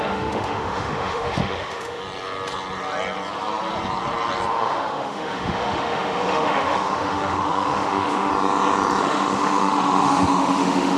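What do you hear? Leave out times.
Engines of a radio-controlled scale OV-1 Mohawk model airplane running in flight.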